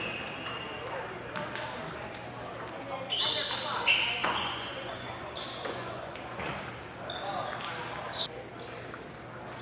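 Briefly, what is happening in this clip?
Celluloid table tennis balls clicking off paddles and the table in quick rallies, with short high shoe squeaks on the wooden hall floor and voices chattering, all echoing in a large gym hall.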